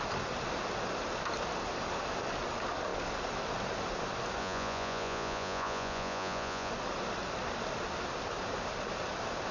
from/behind window, Mladinska, Maribor, Slovenia - from/behind window
rain, drops, tea plates